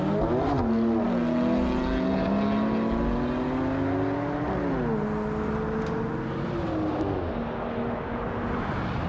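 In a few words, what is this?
car engine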